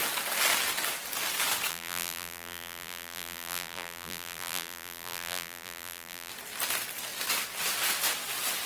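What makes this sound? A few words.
rustling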